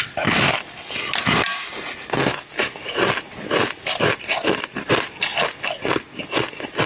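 Close-miked crunching as a slab of hard, brittle purple crystal sugar candy is bitten and chewed. It gives a rapid, irregular series of sharp cracks and crackles.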